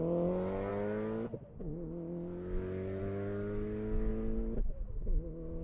Subaru Impreza STI start from idling